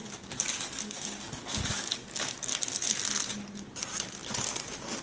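Crinkling and rustling of something being handled, with many small irregular clicks.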